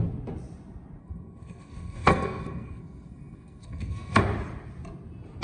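Kitchen knife chopping through onion halves onto a wooden cutting board: four sharp chops about two seconds apart, the loudest a little over one and a half seconds in.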